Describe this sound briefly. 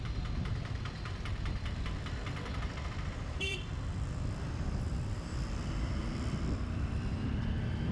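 Steady low rumble of wind and road noise from a vehicle moving through night traffic.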